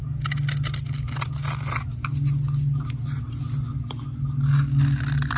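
A hook knife (spoon knife) shaving thin layers from the inside of a dried wooden spoon bowl: a run of short, crisp scraping cuts, some drawn out into brief hissing strokes. These are light finishing cuts on dry wood. A steady low hum runs underneath.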